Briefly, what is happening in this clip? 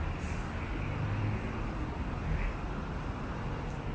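Continuous city road traffic: vehicle engines running and passing, with a couple of brief horn sounds.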